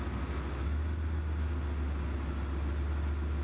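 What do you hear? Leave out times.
Heavy tracked armoured vehicle's diesel engine running steadily, a strong low drone with a thin high whine above it that steps up in pitch a few times.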